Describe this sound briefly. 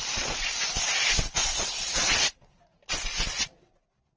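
Dry-steam cleaner's gun hissing in triggered jets.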